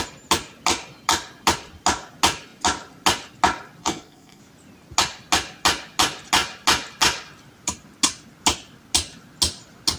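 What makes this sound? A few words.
hammer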